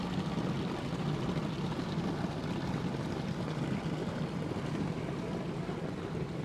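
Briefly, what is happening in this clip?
Water splashing steadily from a small waterfall running down a stone wall into a shallow pebble pool, over a steady low hum.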